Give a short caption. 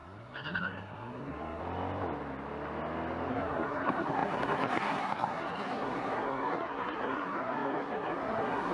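Mid-engine Chevrolet Corvette prototype's V8 accelerating hard through the gears, its pitch climbing and dropping back at each upshift.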